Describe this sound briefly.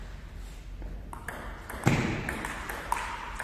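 Table tennis rallies: the ball clicking back and forth off the paddles and the table.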